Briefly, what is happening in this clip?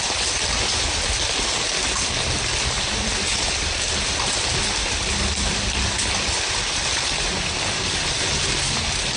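Light rain falling: a steady hiss of rain with scattered ticks of single drops striking nearby surfaces.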